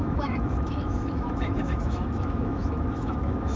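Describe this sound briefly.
Steady low rumble of a car's cabin on the move, with muffled voices coming and going over it.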